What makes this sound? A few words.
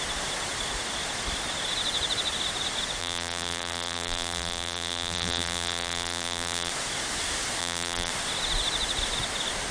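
insects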